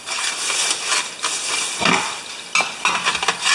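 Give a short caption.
Thin sheet-metal parts of a thermocouple candle lamp clinking, clattering and rubbing as they are handled during disassembly, with scattered light clicks.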